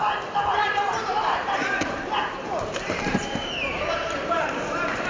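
Voices calling out across a wrestling arena during a freestyle bout, with a dull thud on the mat about three seconds in as the wrestlers go down.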